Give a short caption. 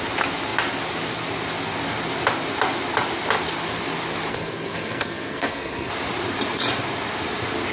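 Irregular sharp clicks and knocks of hard plastic parts of a Nerf Stryfe blaster being handled and pried apart, in small clusters.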